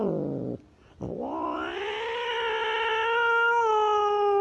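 Tabby cat caterwauling in a defensive threat yowl at a dog. One drawn-out call falls in pitch and stops under a second in. A second long, steady yowl begins just over a second in and is held to the end.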